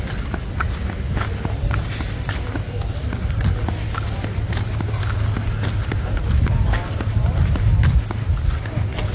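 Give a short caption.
Flip-flops slapping with each step as a person walks at a steady pace on a concrete path, over a steady low rumble.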